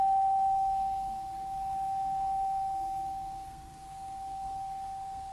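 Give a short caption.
A single struck bell tone ringing out and slowly dying away as the closing note of a brass band piece.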